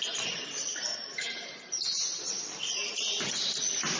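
Basketball shoes squeaking on the court floor in high, chirp-like squeals, with several sharp thumps from play on the court.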